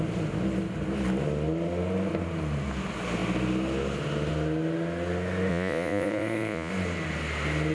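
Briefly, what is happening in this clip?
Subaru WRX STI's turbocharged flat-four engine running on a dyno, revving up in about five rising sweeps that each drop back.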